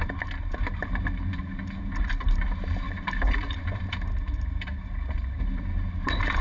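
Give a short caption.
Rally car driving on a gravel forest road, heard inside the caged cabin.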